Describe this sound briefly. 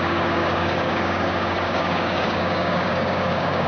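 Tractor engine running steadily while driving a front-mounted reaper binder cutting wheat.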